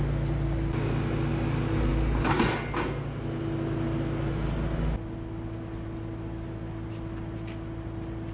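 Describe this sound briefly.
Kubota skid steer's diesel engine running steadily while it pushes a heavy roll of steel-reinforced rubber belting across the barn floor.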